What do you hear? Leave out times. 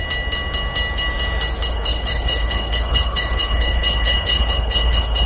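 Railroad grade-crossing warning bell ringing in quick, even strokes while the crossing signals flash, with the sound of an approaching freight train slowly growing louder.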